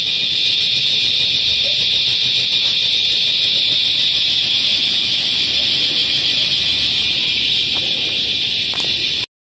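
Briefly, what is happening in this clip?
Insect chorus.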